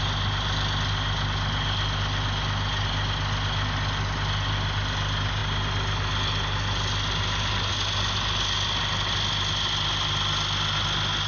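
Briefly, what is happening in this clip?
Diesel engine of a 2001 Pierce Dash fire pumper idling steadily, with a thin high whine running over it.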